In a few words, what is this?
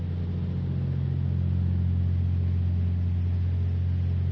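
truck engine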